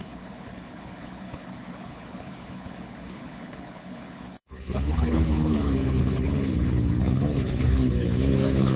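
Dirt bike engine revving hard, its pitch wavering up and down, starting suddenly about four and a half seconds in after a stretch of quiet low background noise.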